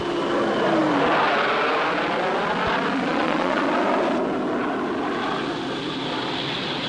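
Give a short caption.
Jet aircraft engines running, in several shots cut together: a high whine that slowly rises in pitch.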